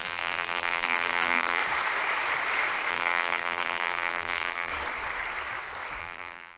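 Congregation applauding, a dense, steady clapping that fades out near the end.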